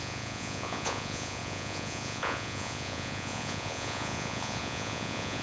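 Hand-lever bench press clicking twice, about a second apart, as LED bulbs are pressed together. A steady low hum runs underneath.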